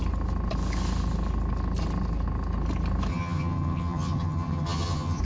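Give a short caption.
Steady hum of a car running, heard inside the cabin, with a few small clicks and taps from a plastic food cup and utensil being handled.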